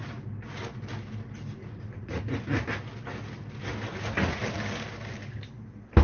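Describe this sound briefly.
Household clatter: scattered clinks and knocks of dishes and utensils.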